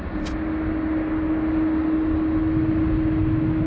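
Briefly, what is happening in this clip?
Boeing 767-200ER's twin turbofan engines running at low power as the jet taxis.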